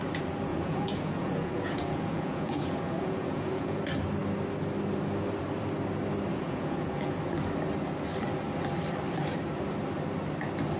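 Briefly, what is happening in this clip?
Steel ladle stirring in a steel pot of cooking black rice sweet, scraping and clinking against the pot with scattered sharp knocks.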